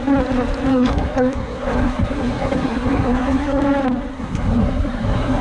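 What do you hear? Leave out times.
Honey bees buzzing loudly around the microphone, a dense wavering hum of many wings that shifts in pitch as bees fly close: a defensive colony stirred up by the open hive.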